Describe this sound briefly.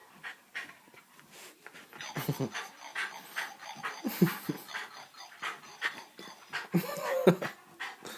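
A small terrier barking.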